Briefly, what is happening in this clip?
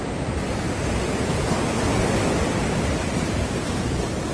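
Surf breaking and washing up over a sandy shore, with wind gusting on the microphone as a low rumble.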